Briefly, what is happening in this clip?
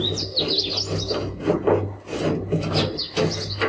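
Handling noise from a Whirlpool front-loading washing machine being put back together: its plastic top cover and metal cabinet scraping, rubbing and knocking irregularly under the hands.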